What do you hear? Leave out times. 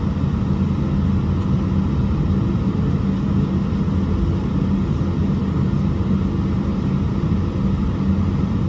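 Steady low rumble and hum of a jet airliner taxiing, heard from inside the passenger cabin with the engines near idle.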